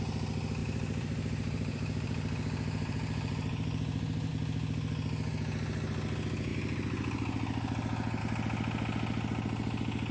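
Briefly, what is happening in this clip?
Small portable engine-driven generator running steadily, its note shifting a little a few times as the load changes.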